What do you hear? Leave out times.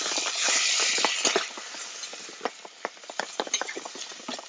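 Cubes of oiled beef sizzling with steam in a steel pot over a campfire.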